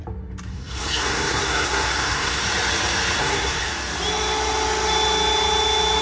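Cordless drill running under load. It starts about half a second in, eases off briefly around three and a half seconds in, then runs on with a steadier, higher whine.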